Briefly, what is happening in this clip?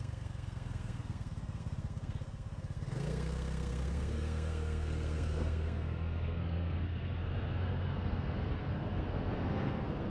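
Small motorcycle's engine running under way, its pitch rising and falling as the rider works the throttle.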